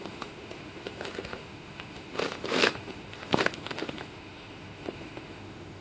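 Clear plastic packaging bag crinkling as it is handled, in short bursts about two and a half and three and a half seconds in, the loudest just before the three-second mark.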